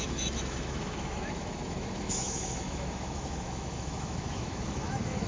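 Large coach engine idling with a steady low rumble, and a short sharp burst of compressed-air hiss, as from the air brakes, a little under two and a half seconds in.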